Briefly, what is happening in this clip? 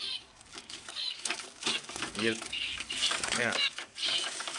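Zebra finches giving short repeated chirping calls, over sharp rustling of the hay nest and wing flutters as the fledglings scramble out of the nest box.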